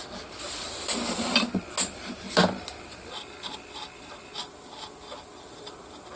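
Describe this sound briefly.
A small hand carving knife working a wooden case by hand.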